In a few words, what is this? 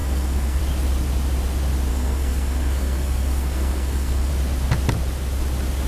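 plates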